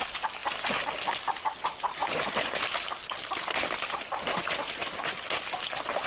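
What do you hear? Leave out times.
A rooster and ducks fighting.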